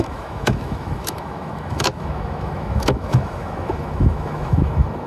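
Wooden beehive box being pried loose and lifted off with a metal hive tool: a series of sharp cracks and clicks as it breaks free, then a couple of duller knocks as it is lifted.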